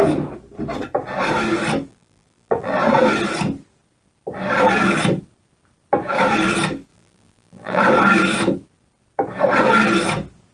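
Hand plane cutting shavings from the edge of a plywood centerboard in repeated push strokes, each lasting about a second, about one every one and a half seconds.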